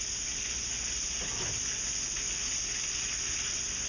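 Breaded, prosciutto-wrapped chicken deep-frying in hot oil: a steady sizzling hiss.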